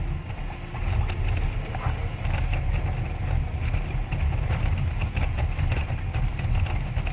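Wind rushing over the mounted camera's microphone on a touring motorcycle riding at road speed: a heavy, uneven rumble, with the motorcycle's running noise beneath it.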